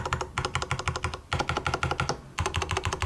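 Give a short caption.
Fast, continuous typing on a Ducky Project D Tinker 65 mechanical keyboard: a rapid stream of key clicks, broken by a few short pauses.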